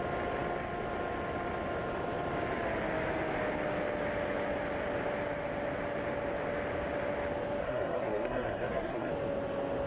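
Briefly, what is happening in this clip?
Electric motor and propeller of a Mini Drak FPV plane, heard from the onboard camera: a steady whine over constant wind rush.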